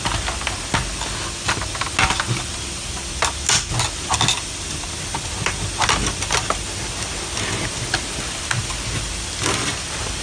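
Plastic snap clips of a Dell Inspiron N5010 laptop's case clicking and snapping as the base is pried away from the top half with a plastic pry tool. The clicks come irregularly, the loudest about three and a half seconds in.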